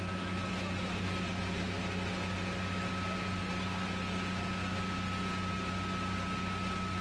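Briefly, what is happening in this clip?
Fire engine running steadily to drive its pump while it supplies a charged hose line, a constant engine hum with a steady high whine over it.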